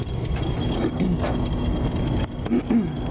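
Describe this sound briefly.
Wind-driven rain beating on a car, heard from inside the cabin during a tornado.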